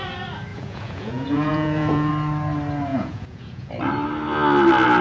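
Cattle mooing in a pen: one long, even moo about one and a half seconds in, then a second, louder moo near the end.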